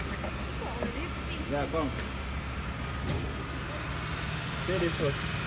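Car engine idling steadily with the air conditioning switched on.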